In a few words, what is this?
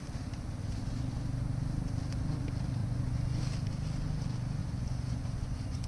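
honeybees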